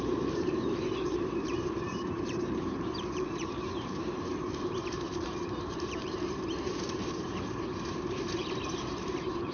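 White-bellied sea eagle nest: short, high chick peeps and the rustle of the adult moving about on the leaf lining, over a steady low hum.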